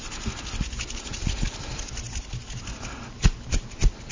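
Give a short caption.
Fast hand sounds close to a microphone.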